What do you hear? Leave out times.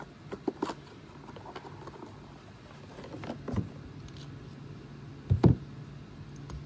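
Small knocks, taps and clinks of Avon car-shaped decanters being picked up and handled.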